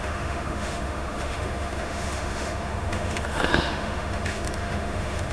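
Steady hum of a machine running nearby: a low drone with several steady tones held over it, unchanging throughout. A brief faint sound comes a little before three and a half seconds in.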